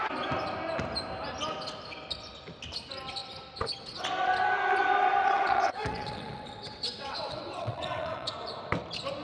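Basketball game sounds on a hardwood court: the ball bouncing, sneakers squeaking in short high chirps, and voices calling out, with sharp knocks about three and a half, five and a half and eight and a half seconds in.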